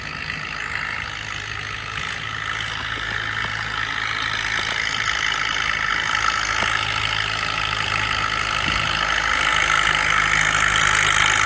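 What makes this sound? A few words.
tractor engine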